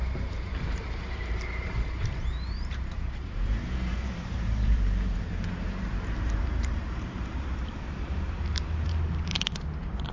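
A cat crunching dry kibble, with a few short crisp clicks that are densest near the end, over a steady low outdoor rumble.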